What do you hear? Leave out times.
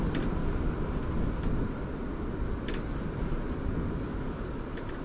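Wind buffeting a phone microphone in a snowstorm.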